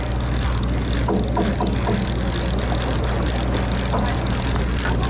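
Fishing boat's engine idling with a steady low hum, with faint voices of anglers on deck about a second in and near the end.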